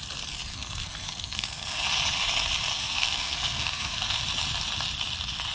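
Sauce in two metal camping pans sizzling and bubbling on campfire embers, growing louder about one and a half seconds in, over a low rumble.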